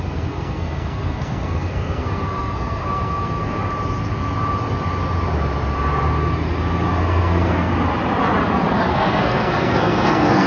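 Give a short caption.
Business jet flying low overhead, its jet engine noise building steadily louder as it approaches.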